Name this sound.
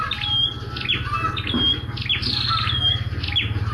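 songbird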